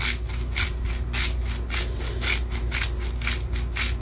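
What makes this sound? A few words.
salt grinder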